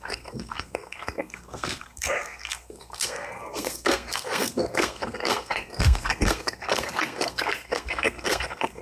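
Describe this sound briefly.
Close-miked eating sounds: biting and chewing cream tteokbokki.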